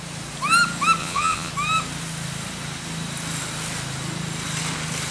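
Four short, high calls in quick succession about half a second in, each rising then falling in pitch, from a small animal.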